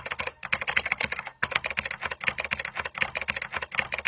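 Computer keyboard typing: rapid, dense keystroke clicks, several a second, with brief pauses about half a second and one and a half seconds in.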